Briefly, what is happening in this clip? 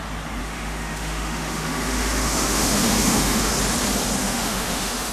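A road vehicle passing by out of sight.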